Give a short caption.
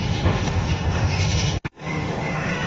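Newborn Shih Tzu puppies crying.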